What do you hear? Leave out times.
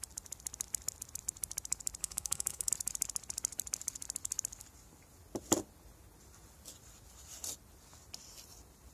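Engine ball bearings handled by hand on a workbench, with small clicks and a couple of sharper knocks.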